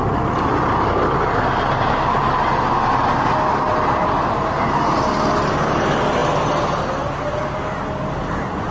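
A city bus passes close by, its engine and tyre noise loudest about a second in and then slowly fading. Steady road traffic follows as a small lorry and a car approach.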